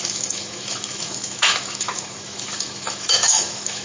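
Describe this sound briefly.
Batter-coated eggs (kwek kwek) deep-frying in hot oil, a steady sizzle and crackle.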